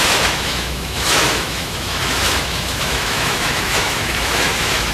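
Steady background hiss of room noise with a few faint rustles.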